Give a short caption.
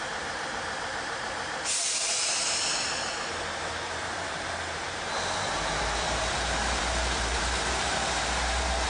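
JR KiHa 110 series diesel railcar idling steadily.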